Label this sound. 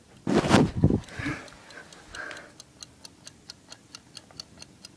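clock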